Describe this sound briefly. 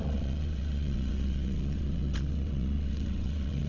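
Outboard boat motor running steadily at trolling speed, a low even drone.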